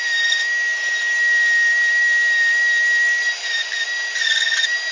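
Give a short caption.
Random orbital sander running with a shop vacuum drawing dust through it, a steady high whine with one strong tone, as it sands a fiberglass-and-epoxy surface.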